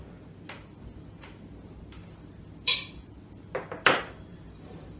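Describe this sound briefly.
Tableware being set down on a dining table: a few sharp clinks of plates, glasses and cutlery.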